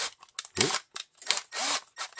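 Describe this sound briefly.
Cordless driver running in short bursts, its pitch sliding up and down as it drives screws into the mounting hardware of a Kydex holster. Between the bursts come clicks and taps as the plastic shell and small parts are handled.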